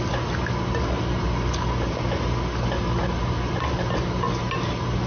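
A spatula stirring wet chopped vegetables in a glass pot, giving a few light clicks and scrapes against the glass, over a steady low hum.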